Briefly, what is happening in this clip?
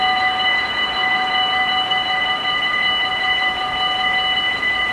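Electric warning bells of a Dutch automatic half-barrier level crossing ringing steadily without pause. They signal an approaching train while the barrier arms come down.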